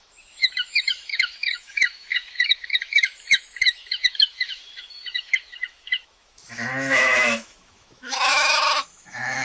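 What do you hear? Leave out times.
A string of animal calls: domestic geese honking in quick succession.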